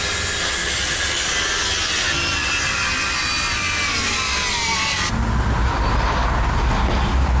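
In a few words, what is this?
circular saw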